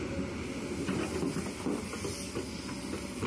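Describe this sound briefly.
Kobelco SK210HD hydraulic excavator working, its diesel engine running steadily under load as the bucket digs into gravelly earth.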